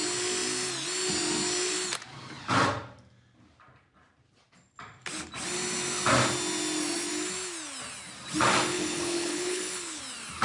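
A power drill pre-drilling pilot holes for caster screws. The motor runs in about four spans of a second or two, a few of them ending with the pitch falling as it spins down. Short, louder bursts come in between.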